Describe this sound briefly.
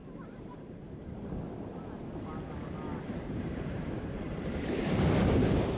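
Ocean surf breaking and washing up a sandy beach, with wind buffeting the microphone.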